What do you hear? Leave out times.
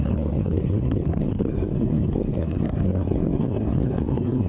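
Loud, steady wind buffeting the microphone in the open cockpit of a Mazda MX-5 roadster driven at speed, with the car's engine and road noise beneath it.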